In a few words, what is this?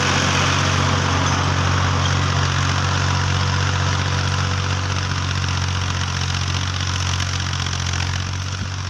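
tractor engine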